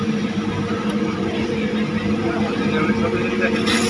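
Single-seater racing car engines idling together in a steady, even hum, with voices chattering in the background.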